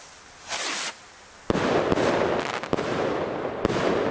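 Jorge Killer Rockets bursting in the air. A short hiss comes near the start, then a sudden loud bang about one and a half seconds in, followed by dense crackling with a few more sharp bangs. It fades slowly toward the end.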